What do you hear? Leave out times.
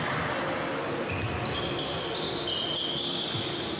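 Live basketball game sounds in an echoing sports hall.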